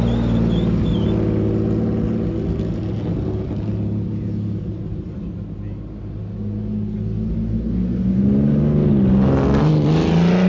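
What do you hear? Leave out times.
1956 Jaguar D-Type's twin-cam inline six on three Weber carburettors, running as the car is driven around a lot. It fades as the car moves away.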